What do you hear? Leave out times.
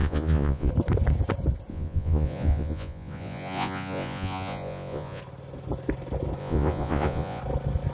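Wind buffeting the microphone on a moving motorcycle, with the bike's engine running underneath.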